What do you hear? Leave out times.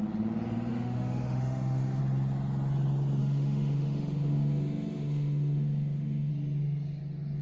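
Converted coach bus pulling away down the street.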